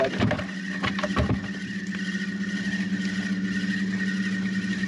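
Steady engine hum holding one even pitch, with several sharp knocks in the first second and a half.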